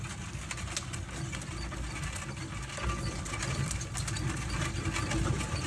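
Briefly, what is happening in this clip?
Wagon rolling over a gravel road behind a team of two harnessed mules.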